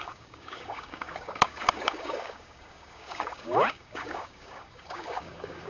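Shallow water sloshing and splashing as toys are moved through it by hand, with a few sharp clicks and a quick rising squeak about three and a half seconds in.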